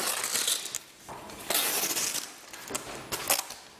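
A softbox's fabric front diffuser being pulled off its edges: several short bursts of rustling and ripping fabric, one pull after another.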